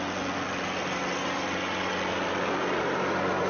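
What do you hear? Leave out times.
Wheel loader's diesel engine running steadily under load as it works loose earth.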